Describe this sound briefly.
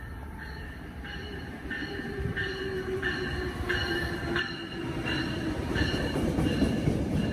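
A SEPTA push-pull passenger train led by an ACS-64 electric locomotive passing at speed.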